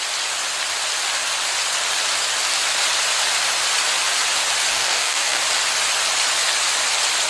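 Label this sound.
falling water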